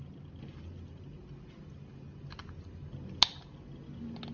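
Small sharp clicks and taps from a plastic diecast model-car chassis being handled in gloved hands, with one loud click about three seconds in and a few lighter ones after it, over a low steady hum.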